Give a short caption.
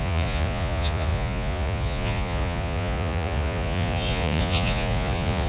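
An insect trilling steadily at one high pitch, swelling and fading without a break, typical of a cricket.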